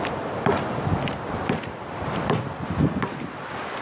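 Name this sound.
bang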